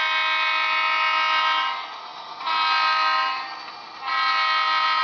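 HO-scale Santa Fe diesel locomotive's sound-decoder horn sounding a multi-note chord through its small onboard speaker: a long blast ends about two seconds in, a short blast follows, and another long blast starts a little past four seconds.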